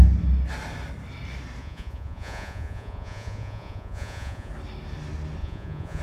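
A few deep low thumps at the very start, then a person breathing hard, with short audible breaths in and out every half second to a second.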